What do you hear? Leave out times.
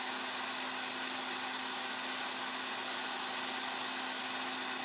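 Tool post grinder running, its wheel finish-grinding the R8 taper of a steel arbor on a light pass of about a thousandth of an inch. It is a loud, steady hum with a faint high whine that starts abruptly.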